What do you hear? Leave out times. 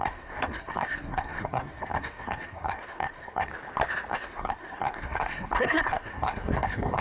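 Friesian horse's hooves on a paved lane at a trot.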